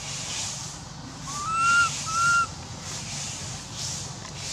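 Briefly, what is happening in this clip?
Baby long-tailed macaque crying.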